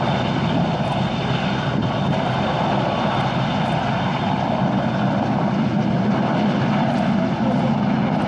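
RAF Merlin (AW101) three-engined helicopter lifting off and climbing away. Its turbines and rotor make a steady noise with a faint high whine, a little louder near the end.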